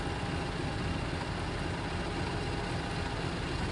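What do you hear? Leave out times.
Class 50 diesel locomotive's English Electric 16-cylinder engine idling with a steady whine.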